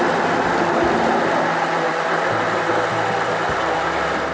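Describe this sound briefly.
Electric blender running steadily, pureeing cooked vegetable soup.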